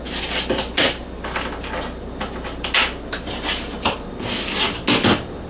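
Hard, dried hardtack crackers being picked up, pressed and set down on a parchment-lined baking sheet: a few sharp clicks and taps, about a second in, near three seconds, and a quick pair around five seconds. The crisp clicks fit crackers that have baked dry and hard.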